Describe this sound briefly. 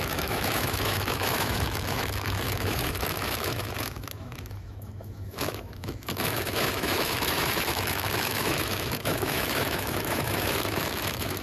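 Clear plastic sleeves around hanging beaded necklaces crinkling as a hand brushes and pushes through them; the rustling comes in long stretches with a few short pauses.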